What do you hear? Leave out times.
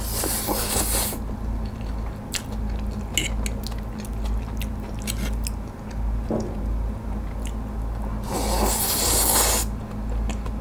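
Close-miked chewing of ramen noodles.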